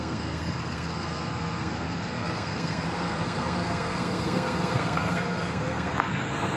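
UD Quester heavy truck's diesel engine running under load as the truck climbs slowly uphill: a steady low drone that grows a little louder as it comes past.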